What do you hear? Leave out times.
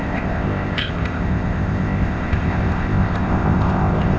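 Steady background noise of road traffic.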